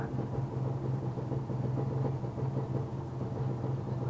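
Steady low electric hum that runs unbroken.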